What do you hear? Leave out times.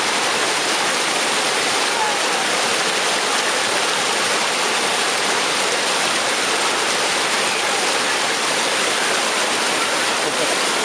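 Whitewater of Khone Phapheng Falls on the Mekong River rushing over rock ledges: a loud, steady, even rush of falling and churning water.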